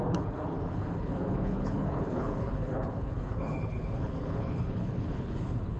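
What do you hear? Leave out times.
Steady road traffic noise: cars driving past on a multi-lane street, with a continuous low rumble.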